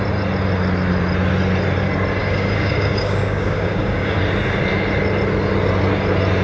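Airbus A350-900's Rolls-Royce Trent XWB jet engines running, a steady rumble with a low hum.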